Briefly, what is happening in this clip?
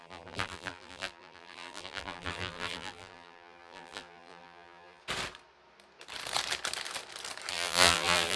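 Unpacking a plastic model kit: sharp knocks and clicks from the cardboard box and plastic parts runners on a table, and long stretches of crinkling as the paper instruction manual and the clear plastic bags around the runners are handled.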